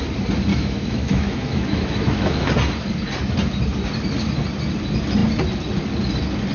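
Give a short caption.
A roller coaster train rolling along its steel track, heard from on board: a steady low rumble from the wheels.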